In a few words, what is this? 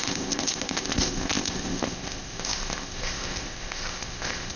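dog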